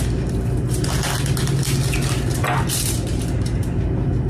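Light clicks, taps and rustling from hands handling gingerbread house pieces and candy on a foil-covered table, with a sharper knock about two and a half seconds in, over a steady low hum.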